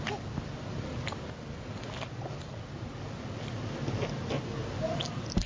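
A baby slurping water from a puddle with his mouth: scattered short wet clicks and smacks, about one a second, over a low steady background noise.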